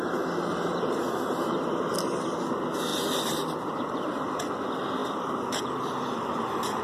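Road traffic noise: a steady rush of tyres and engine from a vehicle on the street, slowly fading.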